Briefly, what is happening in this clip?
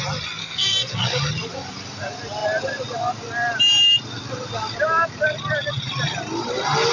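Ultralight trike's engine and pusher propeller running.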